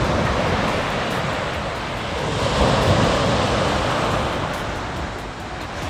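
Small waves breaking and washing up on a pebbly lake shore, swelling about two and a half seconds in and again near the end, with a low wind rumble on the microphone.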